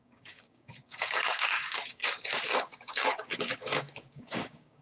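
Foil wrapper of a 2017-18 Upper Deck Series 2 hockey card pack crinkling and tearing as it is ripped open and handled, a run of crackles lasting about three and a half seconds.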